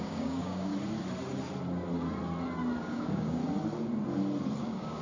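Demolition derby cars' six-cylinder engines revving and running together, their pitch rising and falling as the cars manoeuvre, with higher whines over the top.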